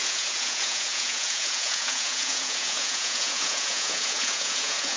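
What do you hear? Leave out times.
Waterfall pouring down a rock face: a steady rush of falling water and spray.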